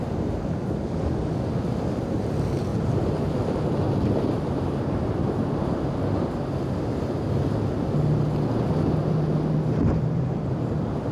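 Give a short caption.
Outboard-powered center-console boat running through choppy inlet water: a steady wash of waves and wind on the microphone.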